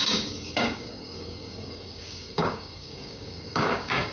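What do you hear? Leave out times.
Metal knocks and clinks of a bowl and steel spatula against a steel wok.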